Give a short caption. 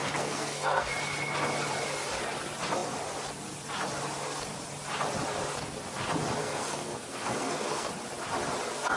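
Hot water extraction carpet wand pulled across carpet in strokes: the steady suction hiss of the vacuum drawing water back up, with scattered short clicks.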